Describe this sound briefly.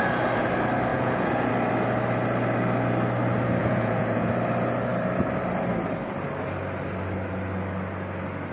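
XCMG XT740 skid steer loader's diesel engine running.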